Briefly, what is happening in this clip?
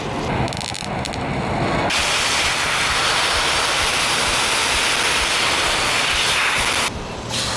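Garden hose spray nozzle hissing steadily as water sprays over the garden beds.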